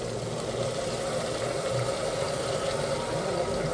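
Chopped tomatoes, onions and ginger-garlic paste sizzling steadily in hot oil in a pressure cooker pan.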